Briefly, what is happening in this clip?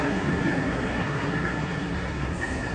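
Double-decker buses running and moving off through a bus interchange, their diesel engines rumbling steadily.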